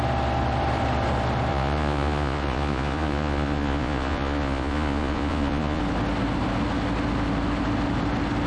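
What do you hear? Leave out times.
Buckeye Dream Machine powered parachute's engine and propeller droning steadily in flight.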